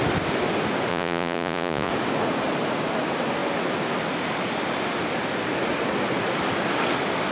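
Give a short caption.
Ocean surf breaking on a sandy beach.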